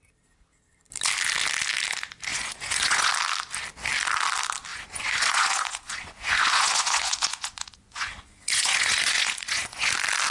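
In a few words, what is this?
crispy cups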